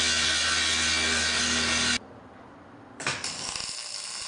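Angle grinder grinding steel, grinding down a botched weld, running steadily and then shut off abruptly about two seconds in. About a second later a MIG welder's arc starts crackling.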